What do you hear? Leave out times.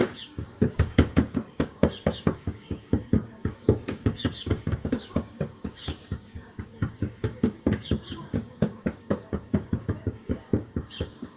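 Hands patting and pressing an oiled ball of msemen dough out flat on a table.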